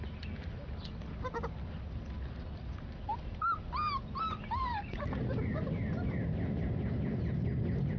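Labrador puppy whining in a quick run of about five high, arching yelps, about three and a half seconds in. A low rumble builds through the second half.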